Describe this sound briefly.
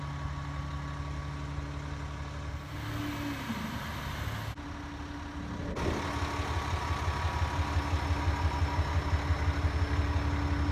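Cummins ISM inline-six diesel engine of an International 7600 dump truck idling steadily.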